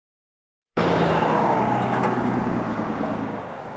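Road vehicle passing close by, its tyre and engine noise cutting in suddenly about a second in after a moment of silence, then fading as it moves away with a slight fall in pitch.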